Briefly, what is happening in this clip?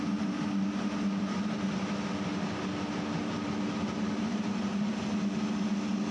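Sunrise SM-D50 anti-smog gun running, its fan blowing water mist. The sound is a loud, steady hum mixed with a dense rushing of air and spray.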